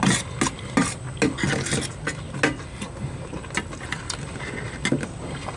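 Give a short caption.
Spoons clinking and scraping against plates while eating, in irregular sharp clicks.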